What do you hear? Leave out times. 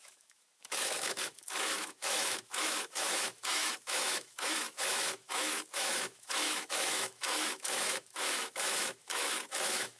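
Homemade pocket survival chainsaw, a length of chainsaw chain with webbing handles at each end, pulled back and forth by hand through a dead log.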